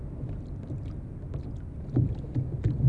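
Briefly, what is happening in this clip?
Wind buffeting the microphone on a kayak at sea, with small knocks and rustling from handling gear in the lap.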